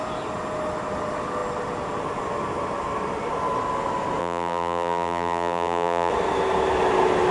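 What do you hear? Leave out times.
Alstom Coradia Nordic (Västtrafik X61) electric multiple unit approaching out of a tunnel, growing steadily louder. Several whining tones slowly fall in pitch over a rail rumble.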